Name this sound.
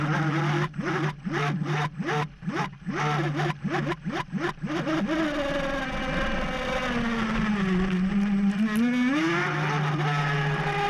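RC boat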